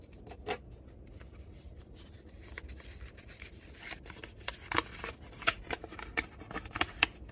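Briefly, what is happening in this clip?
Paper candy packaging and foil wrappers being handled.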